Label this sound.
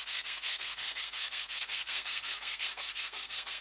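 sandpaper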